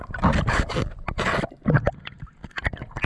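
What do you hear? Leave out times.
Underwater water noise heard through a diving camera.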